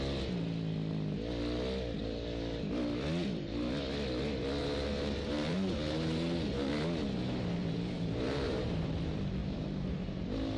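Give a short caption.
2004 Honda CRF250R's single-cylinder four-stroke engine running hard along the trail. Its pitch rises and falls over and over as the throttle is opened and rolled off.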